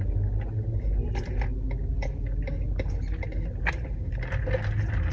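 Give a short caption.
Sipping a fountain drink through a plastic straw from a paper cup.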